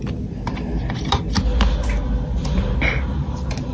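Match Attax football trading cards being handled and flicked through by hand: a run of soft clicks and rustles, the sharpest about a second in.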